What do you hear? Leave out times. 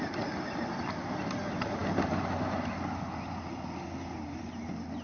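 Battery-powered ride-on toy Jeep driving on asphalt: its hard plastic wheels rumble on the rough surface along with its electric drive motors, the noise swelling and easing as it goes.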